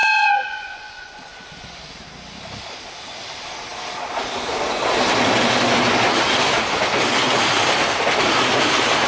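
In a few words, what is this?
freight train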